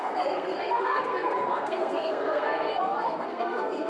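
Chatter of several people talking at once in a crowded indoor room, with no single clear voice.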